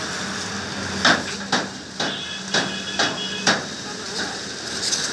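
Steady hiss of a water jet from a hose spraying onto a backhoe loader's metal bodywork. From a little under one and a half seconds in, six sharp knocks sound in a regular beat, about two a second.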